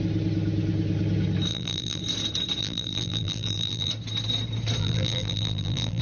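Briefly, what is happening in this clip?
Pickup truck engine starting and running.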